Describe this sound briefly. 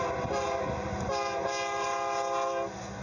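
A diesel freight train passing close by.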